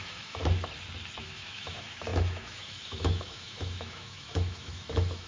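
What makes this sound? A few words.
frying pan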